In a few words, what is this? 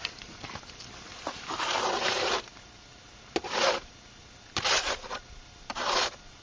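scraping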